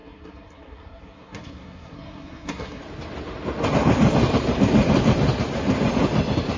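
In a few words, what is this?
train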